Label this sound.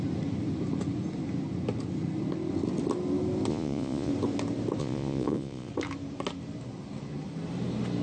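craft knife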